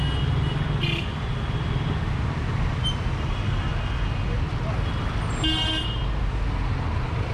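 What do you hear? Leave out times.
City street traffic: engines running in a steady rumble.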